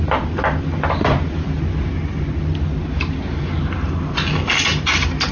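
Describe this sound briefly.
Mussel shells and seafood being handled on a serving platter: scattered sharp clicks of shell against shell and plate.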